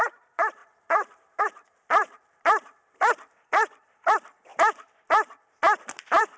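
German shepherd barking steadily, about two barks a second, as the guarding bark of a Schutzhund bark-and-hold: she barks at the helper and his bite sleeve to hold him without biting. The barks stop near the end.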